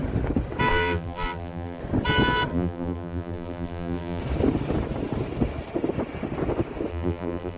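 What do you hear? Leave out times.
Road and engine noise from a car moving in city traffic, heard from inside the cabin.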